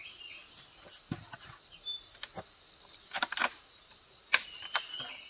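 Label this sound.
insects and birds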